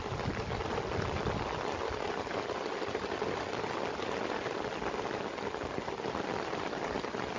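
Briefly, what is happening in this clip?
Heavy rain falling steadily.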